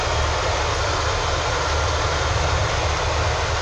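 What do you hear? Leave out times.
Vehicle driving along a rough dirt road, heard from inside the cab: a steady drone of engine, tyre and road noise.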